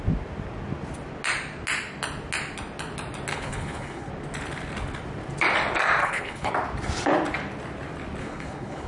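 A plastic ping-pong ball bouncing on a tiled floor, its clicks coming faster and fainter as the bounces die down. A few seconds later there is a louder cluster of knocks and scuffs.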